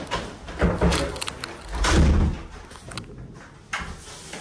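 Washroom doors being pushed open and swinging shut: a knock about a second in and a few latch clicks, then a heavy thud, the loudest sound, just after two seconds, and a smaller knock near the end.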